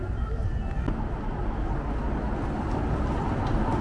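Town street ambience: a steady low rumble and noise with faint, indistinct voices.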